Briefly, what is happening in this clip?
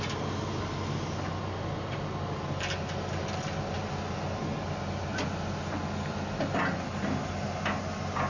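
A diesel engine runs steadily while a Hitachi Zaxis 210 excavator's steel tracks clank and grind on a low-bed trailer's ramps and deck as it drives aboard.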